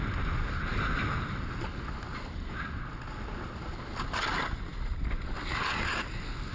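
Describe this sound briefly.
A snowboard sliding and carving down packed snow, a steady rushing scrape, with wind rushing over the microphone.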